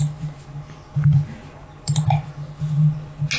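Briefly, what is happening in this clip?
Scattered sharp clicks, about a dozen at irregular spacing and some in quick pairs or threes, from mouse clicks and a smartphone being handled at a computer desk, over a faint steady hum.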